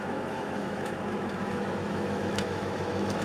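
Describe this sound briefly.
Miele Automatic 416 washing machine running with a steady mechanical hum.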